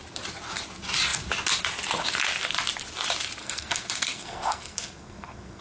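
Small clear plastic zip bag crinkling as it is opened and handled: a run of sharp crackles for about four seconds, dying away near the end.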